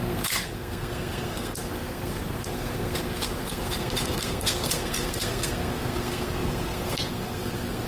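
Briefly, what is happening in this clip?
Light metallic clicks and taps of small screws and parts being handled and fitted by hand into a GM CS144 alternator's rear end frame.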